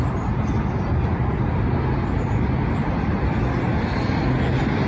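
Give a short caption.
Steady hum of distant city traffic, a low even rumble of engines and tyres with no single vehicle standing out.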